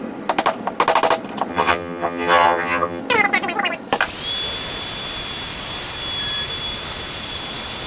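A wood chisel working in a hinge mortise gives a string of short, sharp clicks and scrapes for about four seconds. Then an electric router runs steadily with a high whine, routing out the hinge mortise in the door edge.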